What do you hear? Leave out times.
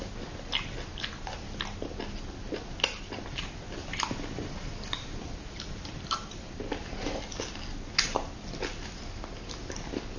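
Close-up eating sounds: a person chewing and biting fufu and okra soup with meat, eaten by hand, with wet mouth sounds and many sharp clicks and crunches.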